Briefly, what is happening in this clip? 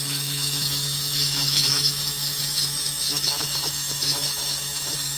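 Electric nail drill running with a 3/32" carbide cuticle-clean safety bit, a steady motor hum with a higher grinding sound that comes and goes as the bit works the nail at the cuticle.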